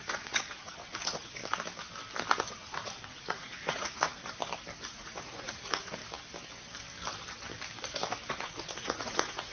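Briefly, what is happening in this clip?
Scattered clicks and taps as a young macaque handles a tin can on wet ground.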